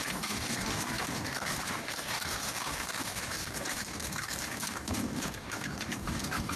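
Water dripping and splashing off a freshly pulled lobster hoop net as gloved hands work the wet mesh, with a steady patter of small clicks and rattles and one sharp knock about four and a half seconds in.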